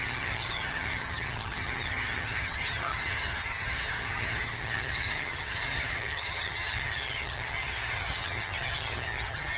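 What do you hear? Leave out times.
Mixed colony of Mediterranean and black-headed gulls calling constantly, many overlapping short calls with no pause.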